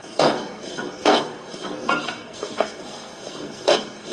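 Metal spatula scraping and clanking against a heavy kadai while coriander seeds are stirred in a dry roast, about six separate strokes roughly a second apart.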